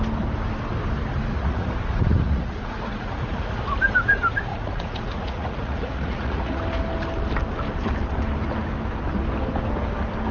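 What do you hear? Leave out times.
Steady rush of a swollen creek running over rocks.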